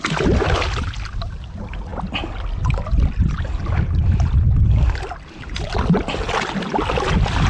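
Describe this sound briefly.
Water splashing and trickling as a freshly caught kahawai is gutted and rinsed.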